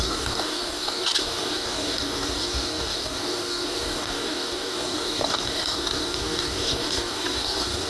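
Small clicks, taps and scrapes of a circuit board being handled and seated into a turntable chassis, over a steady background hum and a faint high whine.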